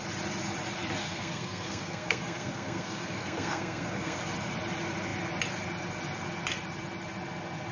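A spatula stirring boiled eggs through thick masala in a kadai over a steady hiss, with a few sharp taps of the spatula against the pan.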